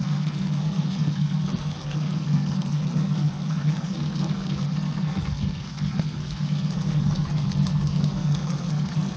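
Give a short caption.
Battered chicken pieces deep-frying in a commercial stainless-steel fryer: the hot oil bubbles and sizzles steadily over a constant low hum.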